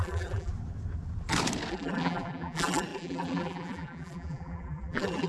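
Shotgun fired three times at doves: two loud shots about a second and a half apart, then a quieter third shot a couple of seconds later, each with a short echo.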